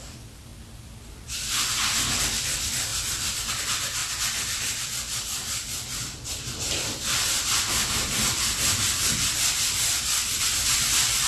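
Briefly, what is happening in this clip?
A cloth rag rubbing black furniture wax into the painted surface of a nightstand, a faint scrubbing of quick back-and-forth strokes.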